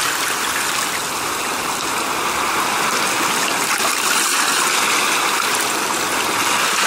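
Sea waves washing: a soft, steady rush of water that swells briefly about four and a half seconds in and again near the end.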